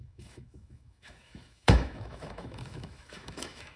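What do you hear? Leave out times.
A car seat being handled and set into a C4 Corvette's seat well: irregular knocks, clicks and rustling of the seat against the rails and trim.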